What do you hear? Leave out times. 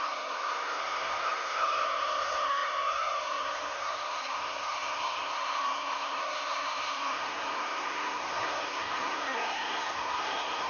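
Makita electric chainsaw running and cutting through a thick tree trunk: a steady motor whine whose pitch dips briefly several times as the chain bites into the wood.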